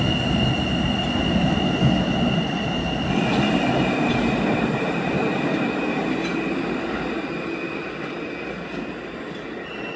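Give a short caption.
New York City subway train passing.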